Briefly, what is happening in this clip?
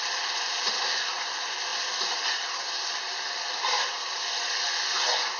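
Thick sauce sizzling in a steel wok while fried potato pieces are stirred and tossed with a spatula, with occasional scrapes and knocks of the spatula against the pan.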